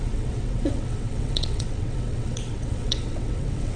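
A few faint, short clicks, about one a second, over a steady low hum.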